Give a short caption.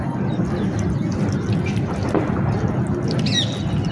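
Water poured from a plastic mug onto the soil of a potted jade plant bonsai, trickling and dripping steadily, with a couple of sharp clicks.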